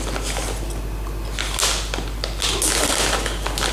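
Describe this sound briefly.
A freshly opened plastic popcorn bag crinkling in short, scattered spells as it is handled and turned over.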